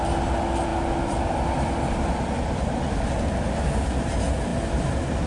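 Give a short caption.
Canadian Pacific Holiday Train's decorated boxcars rolling past: a steady heavy rumble with wheels clicking over rail joints.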